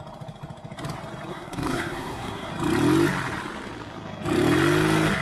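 Quad bike engine revved in three bursts, each rising in pitch, the last the longest and loudest, as the bike struggles to get going in soft desert sand.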